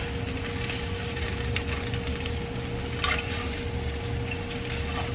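Hot scrambled eggs sizzling in a nonstick skillet while a spatula scrapes them out onto a plate, with a couple of short scrapes of the spatula against the pan. A faint steady hum runs underneath.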